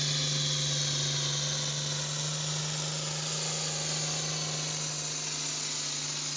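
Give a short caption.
International Harvester Turbo tractor's diesel engine at full throttle pulling a weight-transfer sled.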